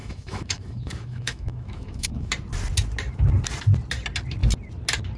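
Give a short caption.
Ratcheting torque wrench clicking in short, irregular runs as the oil pan bolts of a Porsche Boxster 986 are tightened to 10 N·m (7 ft-lb), working around the pan.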